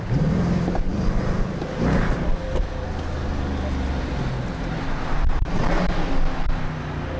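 Car engine revving hard in repeated surges, heard from inside the cabin, loudest about one and a half seconds in and again about five and a half seconds in.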